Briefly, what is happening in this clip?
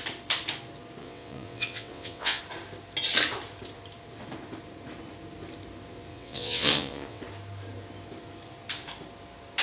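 Metal spatula scraping and clinking against a metal wok as the cooked stir-fry is scooped out onto a plate: a handful of separate scrapes.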